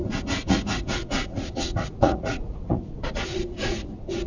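A tool scraping and scrubbing inside a metal motorcycle fuel tank in quick back-and-forth strokes, several a second. From about three seconds in the strokes become longer and slower.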